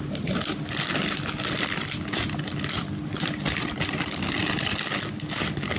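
Clear plastic packaging bag crinkling and rustling as it is handled, with a few sharp crackles.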